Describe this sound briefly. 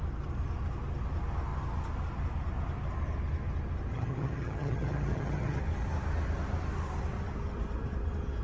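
DAF XF106 460's PACCAR MX-13 six-cylinder diesel idling steadily with a low rumble.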